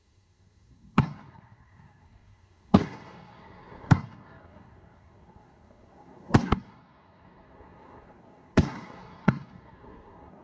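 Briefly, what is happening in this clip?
A 500-gram, twelve-shot consumer fireworks cake firing shot by shot.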